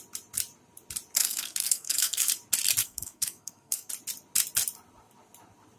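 Ground spice being shaken out of its container: a run of short, dry, rattling shakes that stop a little after four and a half seconds in.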